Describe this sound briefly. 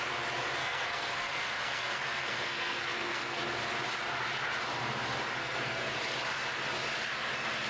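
Southern Pacific SD40T-2 diesel locomotives working hard up a steep grade, their turbocharged EMD V16 engines running loud and steady as they pass.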